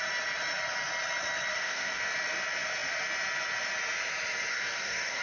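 Handheld craft dryer running steadily, blowing on wet chalk paste on a wooden rolling pin to dry it: an even airy hiss with a faint high whine.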